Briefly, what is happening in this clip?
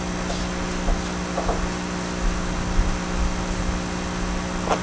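Steady electrical mains hum, with a few faint, soft ticks from hands handling fabric, needle and pins while sewing.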